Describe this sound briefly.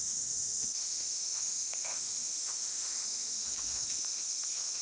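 A steady, high-pitched insect chorus, with a few faint clicks.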